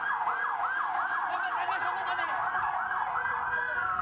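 Ambulance siren sounding in a fast yelp, its pitch sweeping up and down about three times a second; near the end it breaks into one long falling tone.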